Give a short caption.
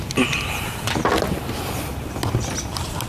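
Camera handling noise.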